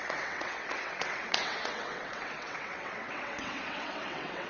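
Scattered applause from spectators at a table tennis match, fading away over a few seconds, with two sharp clicks a little after half a second in.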